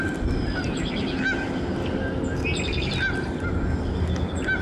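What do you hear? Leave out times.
Birds calling.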